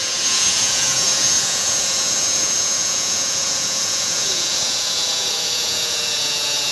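Angle grinder with a thin cutting disc running at full speed and grinding steel off a brake caliper piston. It is a steady high whine with a grinding hiss, cutting the raised lip of the piston flat so it stops rubbing the brake rotor. The whine dips a little in pitch in the second half as the disc bites.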